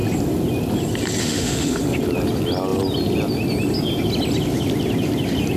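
Outdoor ambience: a steady low rush with small birds chirping over it, and a faint short call about two and a half seconds in.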